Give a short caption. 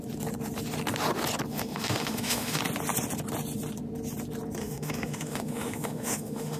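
Paper dollar bills handled and counted by hand.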